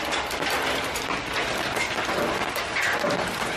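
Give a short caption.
Hail falling: many irregular sharp ticks of hailstones striking the canopy overhead, over a steady hiss of falling precipitation.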